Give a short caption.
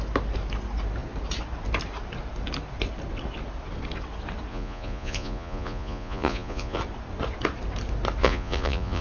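Close-up eating sounds of noodles and satay in sauce: wet chewing, lip smacks and slurping of noodles, with many sharp little clicks of metal spoons and forks against a ceramic dish.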